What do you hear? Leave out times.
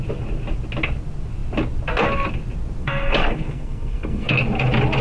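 Sewing machine topstitching at a long stitch length. It starts slowly, with separate clicks of the needle.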